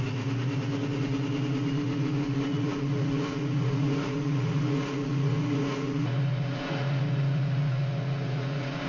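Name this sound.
airplane engine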